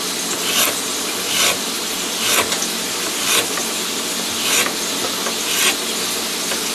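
A sharp knife slicing garlic cloves paper-thin on a wooden cutting board: a short scrape-and-tap of the blade about once a second, seven or so strokes, over a steady background hiss.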